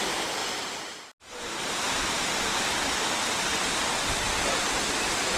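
Steady rushing splash of a fountain's water sprays. It fades out to a moment of silence about a second in, then comes back at the same level.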